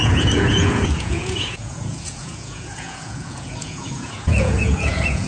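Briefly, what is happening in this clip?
Birds calling.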